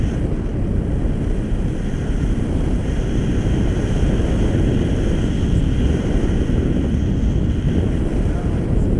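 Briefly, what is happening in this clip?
Wind buffeting the camera microphone from the airflow of a paraglider in flight.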